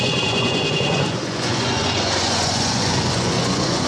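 Small motor vehicle's engine running steadily as it drives along a road, with a brief high ringing tone during the first second or so.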